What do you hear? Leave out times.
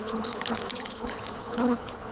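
Africanized honey bees buzzing close around the microphone: several bees fly past, each buzz rising and falling in pitch, with a few sharp ticks. They are disturbed, defending their hive.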